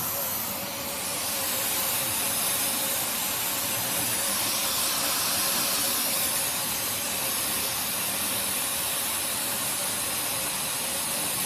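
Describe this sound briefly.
Steady hiss of compressed air blowing through the hot-air heating tube of a plastic box glue-sealing machine.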